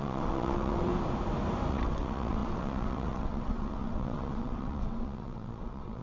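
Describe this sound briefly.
ABT-tuned Audi S3 Sportback's turbocharged four-cylinder heard from inside the cabin over road noise. It accelerates hard through the gears several times, the revs climbing and dropping at each upshift. Short exhaust burps, a "fart" or "burp", come at the gear changes.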